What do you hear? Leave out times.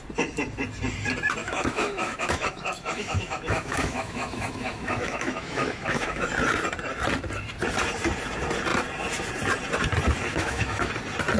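Hands handling a cardboard product box: irregular taps, scrapes and knocks of cardboard as the box is opened and a tin can inside is slid out.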